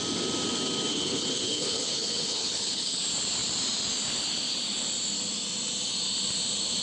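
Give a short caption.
Brio screw air compressor running: a loud, steady high hiss and whine.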